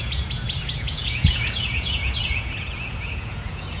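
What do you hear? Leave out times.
Several songbirds chirping and trilling in overlapping calls, with quick downward whistles here and there, over a gusty low rumble of wind on the microphone.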